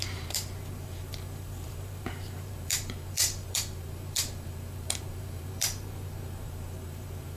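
A series of about ten sharp, irregular clicks over a faint steady low hum, stopping a little after five and a half seconds in.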